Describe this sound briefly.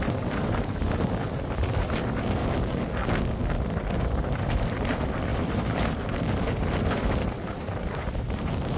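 Strong wind buffeting the microphone in a steady low rumble, with waves breaking on a shingle beach.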